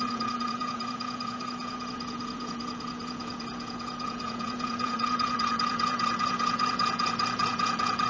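Diesel fuel injection pump test bench running, its drive spinning the injection pump on a fuel-delivery calibration run that pumps fuel into the graduated measuring glasses. It makes a steady hum and whine that gets louder about four and a half seconds in.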